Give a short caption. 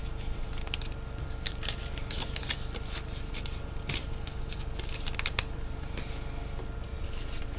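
Baseball trading cards being handled on a tabletop: many short rustles, slides and taps as cards are gathered and stacked, over a steady low hum.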